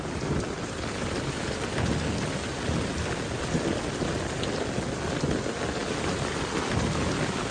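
Heavy rain falling steadily on a paved walkway and hedges, a dense, even downpour.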